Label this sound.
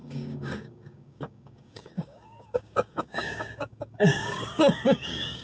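laughter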